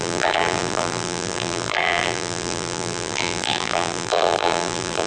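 Torque wrench and socket working the flywheel bolts of a small-block Chevy 350: about seven sharp metallic clicks and clinks, irregularly spaced, the loudest about two seconds in. The wrench's click marks each bolt reaching its 20 foot-pound setting.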